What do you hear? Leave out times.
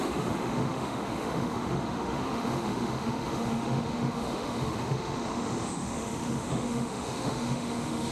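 A 700 series Shinkansen bullet train departing a station platform and gathering speed as its cars run past close by: a steady, loud rumble of wheels on rail and running gear.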